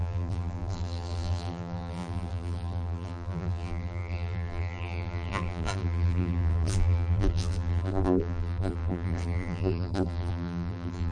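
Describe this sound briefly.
Birds chirping in the background over a steady low rumble, with a few sharp clinks of cutlery on plates during an outdoor meal.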